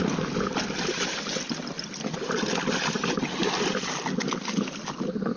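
Hooked coho salmon splashing and thrashing in shallow water at the bank as it is pulled ashore, a run of many quick slaps and sprays.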